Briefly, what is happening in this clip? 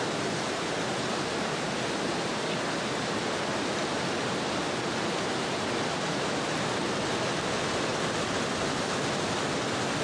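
Steady rushing of a mountain river, an even noise with no distinct events.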